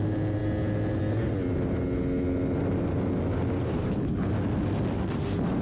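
Yamaha YZF-R3's parallel-twin engine running hard at highway speed, under heavy wind rush. About one and a half seconds in, the engine note steps down in pitch as in an upshift. Near the end the engine note fades under the wind as the throttle eases.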